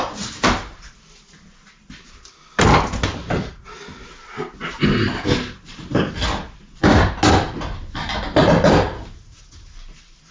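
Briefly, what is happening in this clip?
A cheaply built bathroom vanity cabinet being pried and ripped off the wall by hand, its wood and screws pulling loose in irregular bursts of scraping and cracking.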